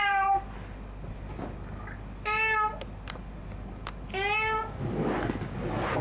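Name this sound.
cat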